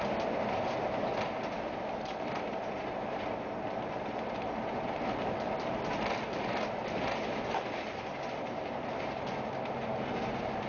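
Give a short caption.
Steady engine and road noise heard aboard a moving vehicle driving on city roads, with scattered small knocks and rattles.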